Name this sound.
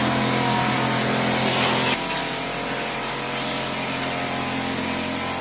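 motor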